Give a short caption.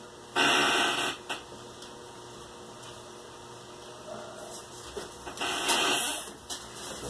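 Paper sliding and rustling on a desk in short bursts.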